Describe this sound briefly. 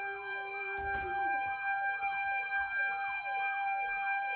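ADT Safewatch Pro 3000 burglar alarm siren sounding for the basement door zone: a steady high tone under a rapidly repeating rising-and-falling wail.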